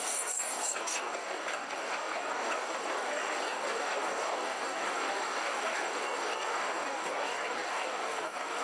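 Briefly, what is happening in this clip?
Sugar cane train rolling along its narrow-gauge track: a steady rattle of wheels and wagons, with a few brief high-pitched squeals.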